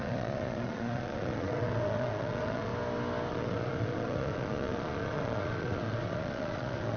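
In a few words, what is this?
engine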